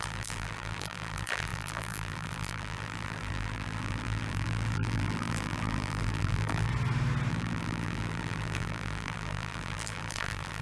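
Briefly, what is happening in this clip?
Scattered small clicks and taps of metal and plastic pry tools against a Samsung Galaxy S6 Edge's glass back.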